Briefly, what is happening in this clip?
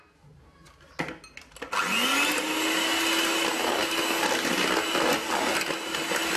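A couple of light knocks.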